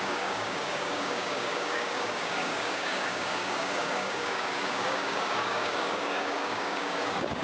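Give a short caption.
Steady background rush of a busy indoor market arcade, an even wash of noise with indistinct voices in it.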